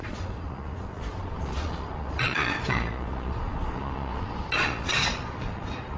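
Ceramic and glass serving dishes set down on a breakfast table, clinking against the plates: three quick knocks about two seconds in, then two more about two seconds later.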